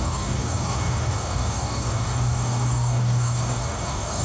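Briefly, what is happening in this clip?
Insects trilling steadily with a continuous high-pitched drone.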